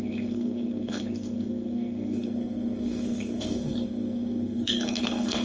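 Wet shells of boiled seafood being peeled and cracked by hand, with soft squishing, chewing and a few sharper clicks near the end, over a steady low hum.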